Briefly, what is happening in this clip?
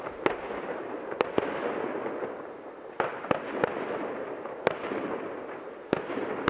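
Aerial fireworks shells bursting in a rapid, continuous series of bangs and sharp pops, each echoing.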